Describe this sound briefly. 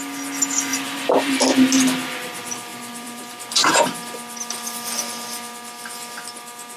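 Sharp knocks and clicks of a metal lamp body and hand tools being set down and picked up on a workbench.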